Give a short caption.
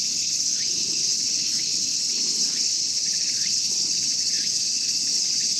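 Steady high-pitched drone of insects.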